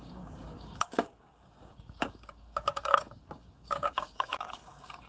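Scattered metallic clicks, clinks and knocks of hand tools and loose parts on the clutch side of a Stihl MS 500i chainsaw while the rim sprocket is being taken off, some with a brief ring.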